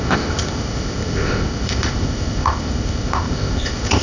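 Soft, wet lip smacks as lip gloss is worked over the lips: a few short clicks spaced out, about four clear ones.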